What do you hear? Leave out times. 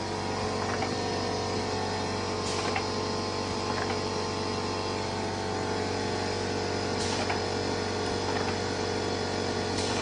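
Laguna Smartshop J8 CNC machine running.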